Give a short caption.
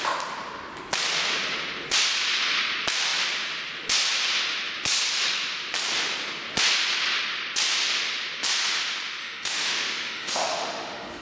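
Bullwhip cracked over and over in a freestyle routine.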